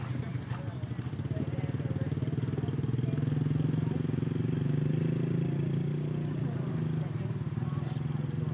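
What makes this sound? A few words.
engine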